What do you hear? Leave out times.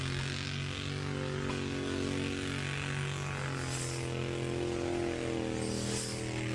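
Antique vertical stationary gas engine starting up.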